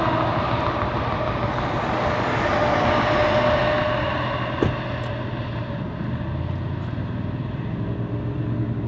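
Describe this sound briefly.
Car engine and tyre noise heard from inside a moving car.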